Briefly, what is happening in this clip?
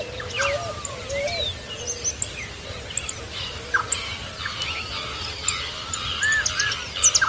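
Rural outdoor ambience of birds calling.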